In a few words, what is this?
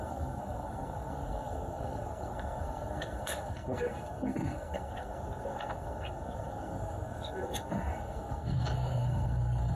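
vehicle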